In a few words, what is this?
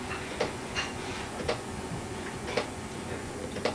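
ticking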